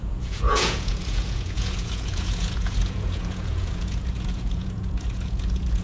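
A short sharp scrape about a second in, then a small flame crackling and ticking faintly over a low steady hum.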